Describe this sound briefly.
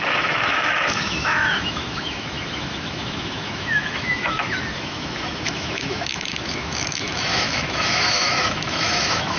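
Fixed-spool reel on a 7 m bolognese rod ratcheting and whirring in short, irregular bursts of clicking while a hooked fish is played on the bent rod.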